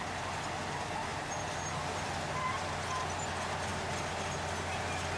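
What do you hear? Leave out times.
Heavy diesel earthmoving machinery running steadily: an even engine rumble with a constant low hum.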